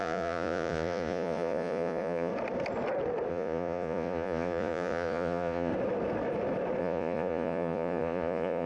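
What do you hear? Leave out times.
Steady rushing road and wind noise from riding along a highway shoulder, wind on the microphone.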